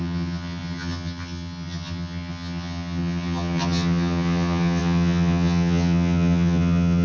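Cats eating dry kibble from plastic bowls: scattered sharp crunches and clicks over a steady low rumble.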